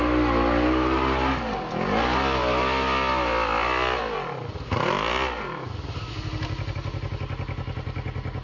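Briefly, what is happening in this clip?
Polaris RZR 1000 side-by-side's parallel-twin engine revving hard.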